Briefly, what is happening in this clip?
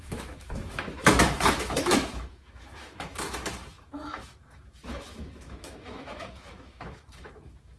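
A latex balloon being handled and pressed onto a wall, with rubbing and squeaking sounds and several sudden knocks.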